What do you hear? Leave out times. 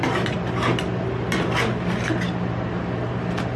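Metal spatulas chopping and scraping ice cream on a stainless steel cold plate.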